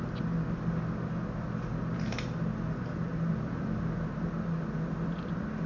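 Steady low hum of room tone, with a couple of faint clicks near the start and a short rustle about two seconds in.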